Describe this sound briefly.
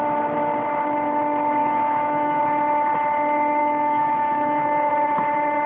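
Coils driven by a breadboard PWM circuit, giving a steady electrical whine with several overtones.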